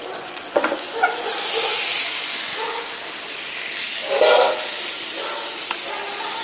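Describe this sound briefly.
Vellappam batter sizzling in a hot non-stick appam pan as it is poured in and swirled around, a hiss that swells and fades.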